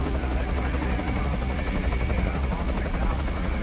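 Helicopter in flight, heard close up from a camera mounted on its fuselage: loud, steady rotor and engine noise with a thin steady high whine over it.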